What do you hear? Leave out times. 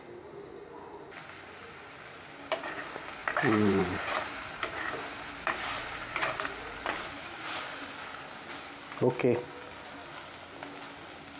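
Beetroot curry sizzling in a clay pot, with a metal spoon stirring it and scraping against the pot now and then.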